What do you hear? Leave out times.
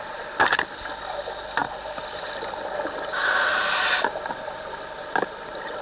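Underwater scuba ambience: divers' exhaled bubbles from their regulators gurgling and gushing in repeated bursts over a steady hiss, with a few sharp knocks.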